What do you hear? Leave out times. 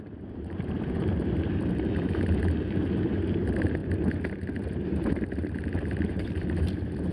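Mountain bike rolling along a gravel road.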